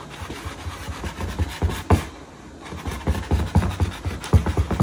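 Glass baking dish of sauced enchiladas being jiggled and shifted on a tabletop to work the sauce down to the bottom: an irregular run of dull knocks and scraping, busier in the second half.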